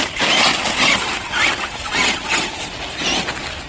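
Traxxas Stampede XL-5 RC truck's brushed electric motor and gears whining in throttle bursts, with tyres scrabbling on gravel. It grows fainter as the truck drives away.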